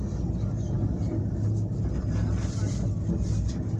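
Steady low rumble inside a 71-911 tram in motion, from its wheels on the rails and its running gear.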